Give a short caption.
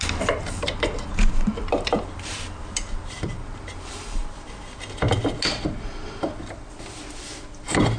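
Metal clinks, knocks and scrapes of VW Beetle rear drum brake shoes and their springs being handled and fitted onto the steel backing plate, a scattered run of sharp clicks with some rubbing in between.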